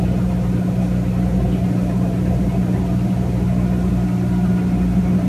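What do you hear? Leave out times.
Motorized roller shade's tubular motor humming steadily as the blackout shade lowers.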